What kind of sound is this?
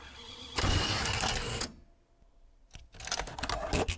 Sound effects > Other mechanisms, engines, machines
Sound of a Sony VO-5630 U-matic tape recorder ejecting a cassette. At the very start of the sound you can hear the eject button pressed followed by the machine ejecting the cassette and at the very end the cassette is pulled out of the compartment. Recorded with a Zoom H1n.